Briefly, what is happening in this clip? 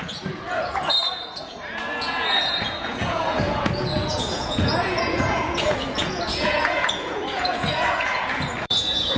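Indoor basketball game: the ball bouncing on the hardwood court under the continual shouts and chatter of players and spectators, echoing in a large sports hall.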